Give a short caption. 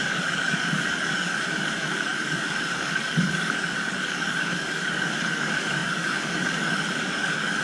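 Outboard motor running at a steady speed as the boat moves under way, with water rushing in the wake; the engine note holds constant throughout.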